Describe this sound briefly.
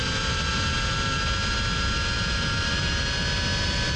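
FPV quadcopter's brushless motors and propellers giving a steady high-pitched whine of many tones, with a low rushing noise underneath, as heard on the onboard GoPro.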